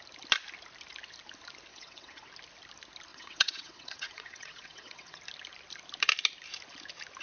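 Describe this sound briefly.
Shallow stream trickling steadily.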